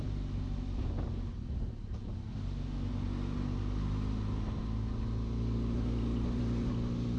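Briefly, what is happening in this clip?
Benelli TRK 502X's parallel-twin engine running as the motorcycle is ridden at low speed. Its pitch rises and falls several times as the throttle is opened and closed.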